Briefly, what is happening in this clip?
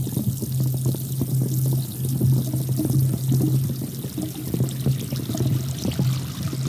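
Water running steadily, like a tap or shower, with a low steady hum beneath it.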